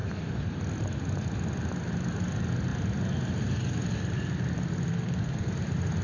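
Steady low rumble of wind buffeting the microphone of a camera carried on a moving bicycle, with the bike's rolling noise underneath.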